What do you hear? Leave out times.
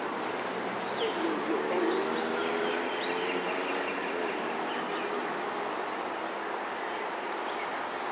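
A steady chorus of insects, several unbroken high-pitched tones, over an even background noise.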